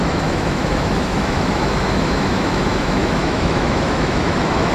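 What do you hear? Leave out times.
Singapore MRT train approaching an elevated station.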